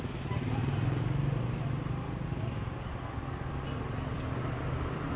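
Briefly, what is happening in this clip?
Street traffic heard while riding along a city road: a steady low hum of engines and tyres.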